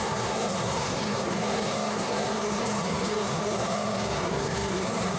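Water running steadily, with a constant low hum underneath.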